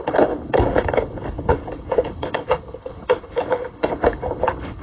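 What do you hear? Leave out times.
Light plastic clicks, taps and clatters of a toy kitchen set being handled, its small parts and doors moved about.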